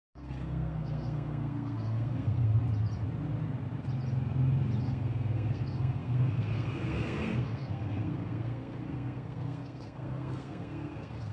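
Steady low drone of an engine running, with short high chirps repeating about once a second over it.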